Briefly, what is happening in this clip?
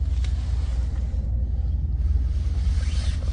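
Steady low rumble of a car's engine and tyres, heard from inside the cabin of a moving taxi.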